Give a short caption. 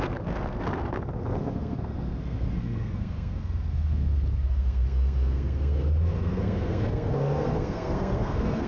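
Wind rushing and buffeting over the microphone of a bonnet-mounted camera on a moving car.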